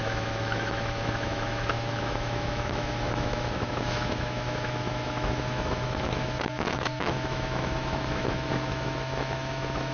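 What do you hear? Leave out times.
Pickup-coil recording of a 1996 Tube Stock's GEC Alsthom GTO VVVF traction inverter: two tones rising slowly in pitch as the train gathers speed, over a steady low hum.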